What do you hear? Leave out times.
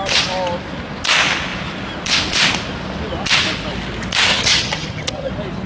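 Bullwhip cracking over and over: about two dozen sharp cracks at uneven intervals, some coming in quick runs of two to four.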